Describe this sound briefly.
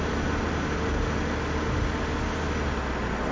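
Steady low rumble of vehicles driving: engine and tyre noise.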